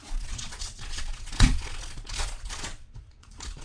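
Foil trading-card pack wrapper being crinkled and torn open by hand, with a sharp knock about one and a half seconds in.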